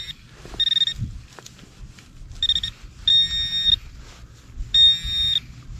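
Handheld metal-detector pinpointer sounding in about six short, high-pitched buzzing bursts, two of them longer, as it is pushed into loose soil: it is on a shallow target, which turns out to be rusty scrap metal.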